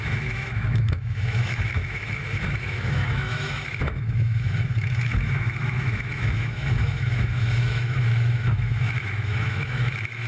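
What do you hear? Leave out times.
Demolition derby car's engine running loud through open exhaust stacks poking up through the hood.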